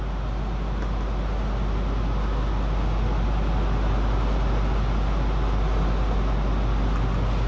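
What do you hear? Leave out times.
Table tennis ball clicking off rackets and the table in short rallies.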